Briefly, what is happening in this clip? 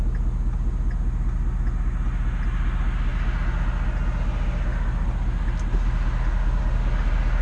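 Inside the cab of a Ford F-250 with the 6.7 Powerstroke turbo-diesel V8, driving on the road.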